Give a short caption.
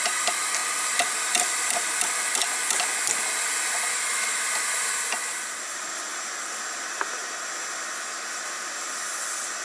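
Blower-fed forge running, a steady rush of air and fire with a high whine.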